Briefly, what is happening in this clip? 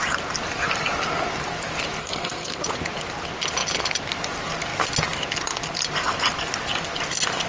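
Ragdoll cat crunching dry kibble from a stainless steel bowl.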